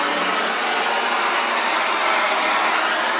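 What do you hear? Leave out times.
Steady rushing blow of a small electric hot-air blower.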